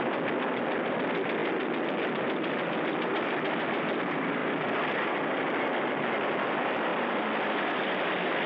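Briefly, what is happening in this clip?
Sustained, dense battle noise of rapid machine-gun fire, steady in level throughout, on an old sound-film track with no high end.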